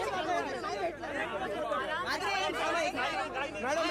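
Several people talking over one another at close range: the chatter of a crowd pressing around someone.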